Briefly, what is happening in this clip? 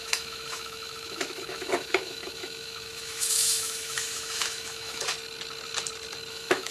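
Scattered small clicks and taps from handling small plastic diamond-painting drill pots.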